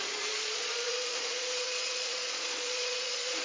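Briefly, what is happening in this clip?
Handheld electric circular saw cutting a row of closely spaced kerfs across a thick timber for a wooden rudder.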